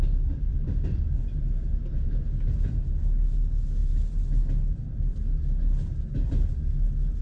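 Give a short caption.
Passenger train running.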